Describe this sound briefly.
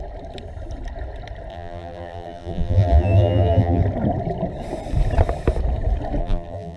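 Underwater scuba-diving sound: the muffled rushing and bubbling of divers' exhaled bubbles from their regulators.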